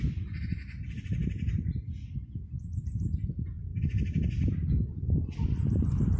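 Wind buffeting the microphone with a steady low rumble, and four short bursts of fast, high-pitched rattling chatter, each lasting about half a second to a second.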